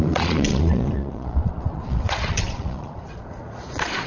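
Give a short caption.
Barrel-loaded heavy baseball bat hitting balls off a batting tee.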